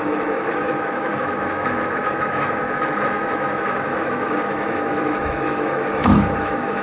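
Strands S32M geared-head drill press running steadily, its gearbox giving a constant hum with a few steady whining tones. About six seconds in there is one sharp click as a hand works a lever on the head.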